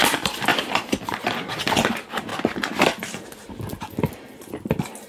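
Irregular clicks, taps and rustling as a small cardboard advent-calendar box is handled and opened, with a husky mouthing and chewing a rubber snack-octopus toy. The sounds are busiest in the first three seconds and thin out after that.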